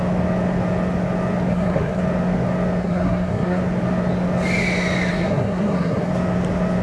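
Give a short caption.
Steady electrical hum of a Keikyu New 1000 series electric train standing with its doors open, heard inside the car.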